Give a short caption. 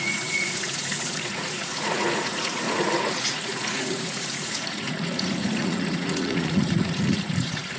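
Water running from a garden hose's spray nozzle, spattering and trickling into a shallow paddling pool.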